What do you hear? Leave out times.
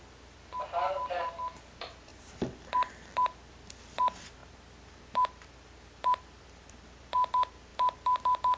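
Keypad beeps from a Relm BK RPV3600A+ handheld radio as its buttons are pressed.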